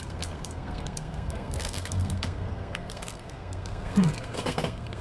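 Plastic candy wrapper being handled and opened, giving an irregular run of crinkles and crackles.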